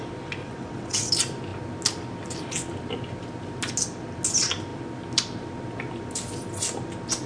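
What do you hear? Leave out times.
Wet mouth sounds of a person eating saucy barbecue ribs.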